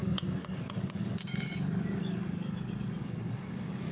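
A hammer lightly tapping a thin steel strip on a steel block, about five quick taps in the first second, then a short metallic rattle with ringing about one and a half seconds in; the strip is being bent to the curve of a racket frame. Under it runs a steady low engine rumble.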